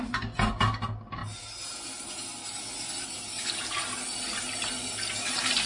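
A few clanks as a nonstick grill pan is handled at a steel sink, then the kitchen tap running steadily, its stream splashing onto the pan as it is rinsed.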